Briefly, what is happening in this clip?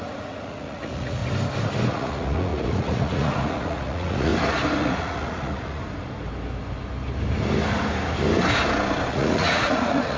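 The van's swapped-in 4.0-litre twin-turbo AMG V8 running with the hood open and being revved in several short blips, the pitch rising and falling with each one.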